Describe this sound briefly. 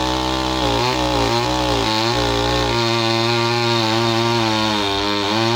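Hyundai P1PE two-stroke petrol chainsaw idling and blipping its throttle several times.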